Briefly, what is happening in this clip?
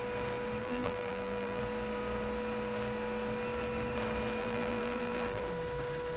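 Skoda Fabia R5 rally car's turbocharged four-cylinder engine running at steady revs with a steady drivetrain whine.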